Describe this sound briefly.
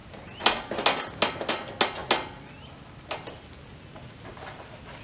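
Metal clicks and knocks as a propane regulator tube is fitted into a two-burner camp stove and a small propane cylinder is handled and screwed onto it. The clicks are scattered.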